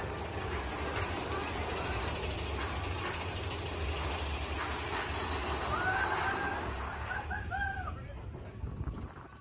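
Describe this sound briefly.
Mine-train roller coaster running fast along its track, a loud steady rumble and clatter from the train.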